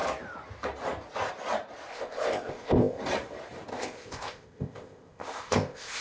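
Scissors cutting through the overhanging edge of lining paper, with the stiff paper rustling and crackling as it is handled, in a string of irregular cuts; the loudest comes about two and a half seconds in.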